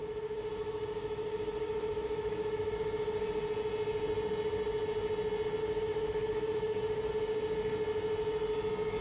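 A machine's steady hum at one unchanging pitch with overtones, growing slightly louder towards the middle.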